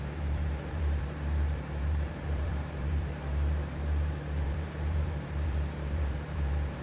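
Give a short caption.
Stationary diesel passenger train idling at the platform.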